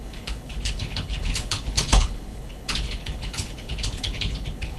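Typing on a computer keyboard: an irregular run of soft key clicks, with one louder click about two seconds in.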